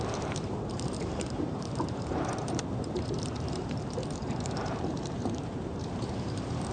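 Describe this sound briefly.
Steady low rumble of wind buffeting the camera microphone, with faint irregular high ticks over it.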